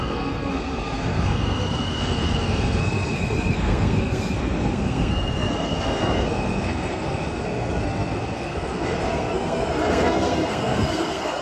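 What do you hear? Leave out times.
Kawasaki R160 subway train pulling into the underground station and braking to a stop.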